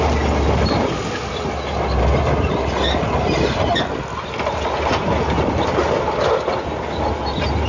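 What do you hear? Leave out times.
Crawler bulldozer working stone: a steady diesel engine drone under the clatter and squeal of its steel tracks and the crunch of rock being pushed. The drone eases briefly a few times.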